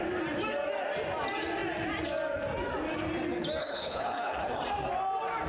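Basketball game sounds in a gymnasium: a ball bouncing on the hardwood floor among many shouting voices from players and spectators. About three and a half seconds in, a referee's whistle sounds and holds for about two seconds, stopping play for a foul.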